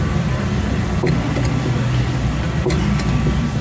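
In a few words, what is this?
hydraulic ram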